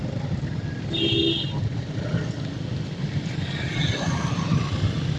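Motorbike engines running in the street, with a short horn beep about a second in and a single sharp thump near the end.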